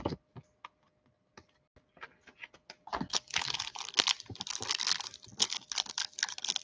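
A foil trading-card pack wrapper being torn open and crinkled: a few light scattered taps at first, then dense crackling from about three seconds in, loudest near the end.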